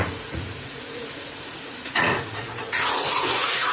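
A metal spatula knocks against a large metal kadhai a couple of times. From about three seconds in, it scrapes and stirs thick, nearly dry carrot halwa in the hot pan steadily.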